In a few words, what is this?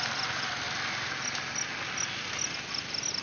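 insects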